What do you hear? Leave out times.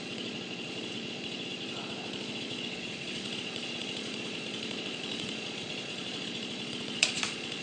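Two-stroke chainsaw running at a steady, even speed on a cedar tree.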